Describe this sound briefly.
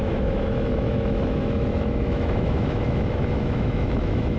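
Yamaha MT-07's parallel-twin engine idling.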